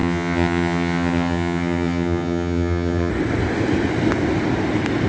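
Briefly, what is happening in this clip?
Sea waves breaking and washing up onto a sandy beach.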